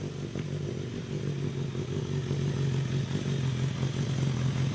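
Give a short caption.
Kawasaki ZRX1100 inline-four motorcycle engine.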